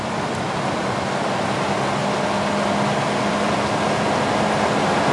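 Car driving along a road: steady engine and tyre noise that grows gradually louder and swells near the end.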